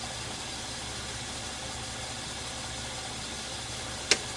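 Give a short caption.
Metal lathe running steadily in back gear during single-point thread cutting, a steady machine hum.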